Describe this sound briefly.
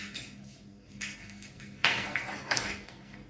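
Kitchen handling noises while cracking eggs into a plastic bowl: several short knocks and taps.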